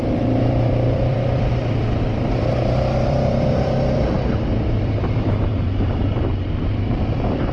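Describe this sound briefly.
Quad (ATV) engine running steadily while riding, heard close up from on the machine.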